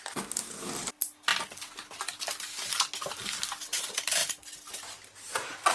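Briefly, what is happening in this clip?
Cardboard boxes and packaging being handled and opened: flaps scraping and rustling.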